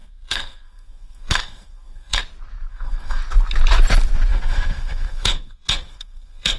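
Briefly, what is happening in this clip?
About ten shots from a Tanfoglio Stock II 9x19 pistol, fired mostly in quick pairs with pauses between the pairs. Between the fourth and fifth pairs there is a stretch of rustling noise.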